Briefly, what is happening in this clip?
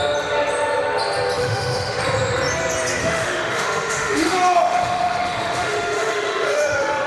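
Live basketball play on a hardwood court in a large, echoing hall.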